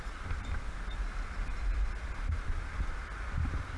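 Low wind rumble and handling noise on a helmet-mounted camera as a climber moves up rock, with a couple of dull knocks: one about two and a half seconds in, another near the end.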